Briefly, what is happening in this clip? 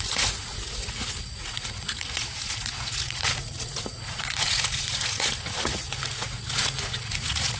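Lemongrass stalks and dry leaves rustling, crackling and tearing as they are pulled and handled.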